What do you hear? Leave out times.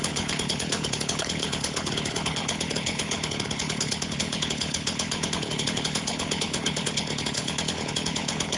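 Ryobi RY3714 37cc two-stroke chainsaw engine running steadily on its own.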